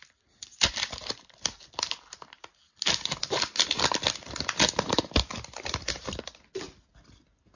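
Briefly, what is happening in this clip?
Foil Naruto trading-card pack crinkling and tearing open in the hands, in repeated bursts of crackle.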